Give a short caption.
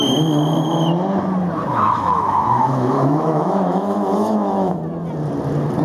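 Rally cars racing on a sprint stage, their engines revving hard and rising and falling in pitch again and again as they accelerate and change gear. There are several short, high tyre squeals as the cars slide through corners.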